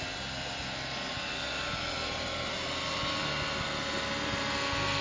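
Large-scale radio-controlled Alouette III model helicopter flying: its motor and main rotor running steadily, a constant whine over a broad hiss.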